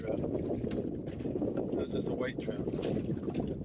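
Wind rumbling on the microphone aboard a drifting fishing boat, a steady rough low rumble, with a few light clicks. The rumble drops away suddenly at the very end.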